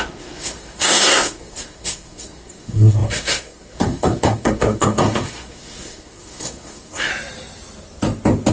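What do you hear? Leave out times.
A mason's trowel working cement-based block adhesive.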